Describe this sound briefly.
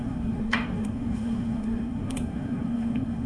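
A few light clicks and taps of a hard plastic bike-lock mounting bracket and its screws being handled.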